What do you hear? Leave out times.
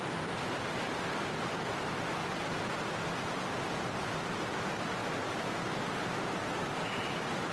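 Steady rush of a river's flowing water, an even hiss-like noise that does not change.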